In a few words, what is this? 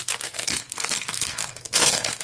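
plastic packaging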